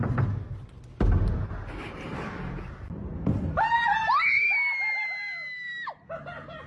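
A few knocks and rustles, then a long, high-pitched scream that rises, holds for about two seconds and cuts off suddenly.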